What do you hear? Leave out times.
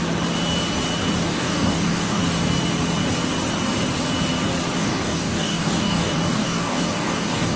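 Interfold dispenser napkin machine with laminating unit running: a steady mechanical rush with a constant low drone and a faint high whine.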